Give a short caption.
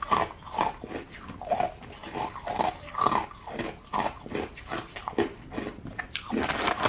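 A person biting and chewing chunks of hard white ice: a dense, irregular run of sharp cracks and crunches, with a thicker burst of crunching late on.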